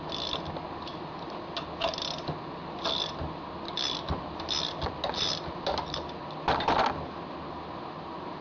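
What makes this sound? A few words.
ratchet wrench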